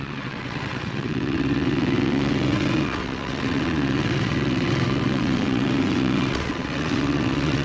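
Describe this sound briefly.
Scrambler motorcycle engine pulling through the gears in city riding.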